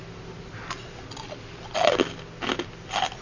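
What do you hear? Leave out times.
Crunching and chewing of crispy sesame-coated fried chicken, its crust staying crisp even when cold.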